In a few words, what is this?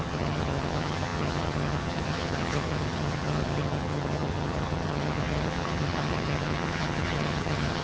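boat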